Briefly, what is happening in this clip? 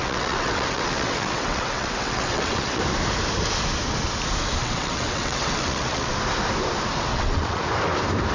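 Ocean surf washing against rocks.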